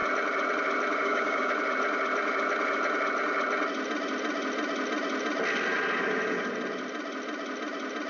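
Tamiya 1/16 RC Panther's sound unit playing a steady tank-engine idle through the model's small speaker, thin and with no deep bass. For about the first four seconds the turret traverse motor whirs on top as the turret swings round, and a brief louder surge comes about six seconds in.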